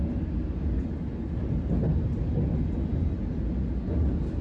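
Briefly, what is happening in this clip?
London Underground Circle line train running through a tunnel, heard from inside the carriage: a steady low rumble.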